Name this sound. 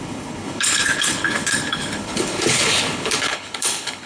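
metal parts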